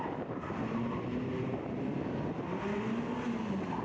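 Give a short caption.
Peugeot 106 rally car's engine revving hard, its pitch climbing and dropping again and again as the driver accelerates, lifts and shifts through the bends.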